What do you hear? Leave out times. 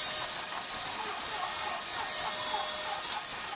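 Angle grinder with a sanding disc running steadily, its motor giving a steady whine under a hiss as the disc sands wooden slats.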